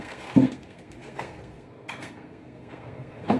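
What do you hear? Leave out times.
Dishes and utensils clattering on a table: a handful of separate knocks and clinks.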